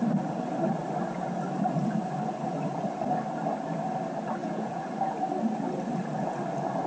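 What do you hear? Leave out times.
Muffled underwater sound picked up by a camera in its waterproof housing: a steady low rumble and hiss of the water.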